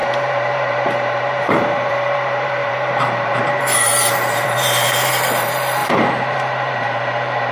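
CNC milling machine running with a steady motor hum, with two sharp knocks, a bit under one and a half seconds in and about five and a half seconds in, and a brief high scraping hiss between them.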